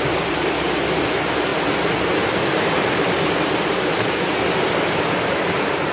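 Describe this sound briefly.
Muddy floodwater rushing and churning down a flooded river channel: a steady, unbroken noise of fast-moving water.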